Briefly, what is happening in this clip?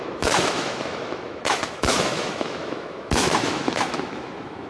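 A 16-shot consumer firework cake firing. Before the first shot there is only faint rhythmic chirping.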